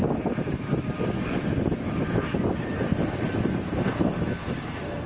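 Boeing 787-9 Dreamliner's twin turbofan engines at takeoff thrust as it climbs away after liftoff: a loud jet rumble with a rapid, ragged low crackle.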